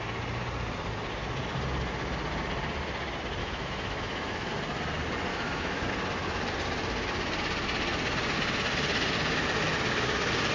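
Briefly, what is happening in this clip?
Steam locomotive 60163 Tornado, a three-cylinder A1 Pacific, approaching with its train.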